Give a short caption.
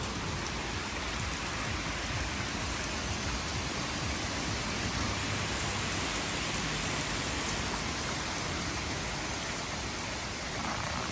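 Heavy rain pouring steadily onto a yard, trees and ground.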